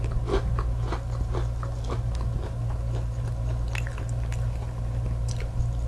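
Mouth chewing and biting crunchy pretzel sticks dipped in chocolate hazelnut spread, a string of small irregular crunches, over a steady low hum.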